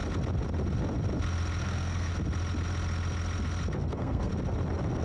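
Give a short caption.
NyVraa willow harvester and tractor engines running steadily under load while cutting and chipping willow, with a steady high-pitched whine over the low engine hum.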